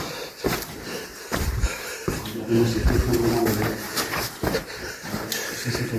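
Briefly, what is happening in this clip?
Irregular footsteps and scrapes on loose stone as people clamber over fallen rock debris in a quarry tunnel.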